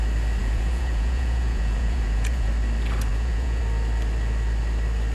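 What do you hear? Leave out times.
A deep, steady rumble like the drone of city traffic, with a faint hiss and a few faint clicks.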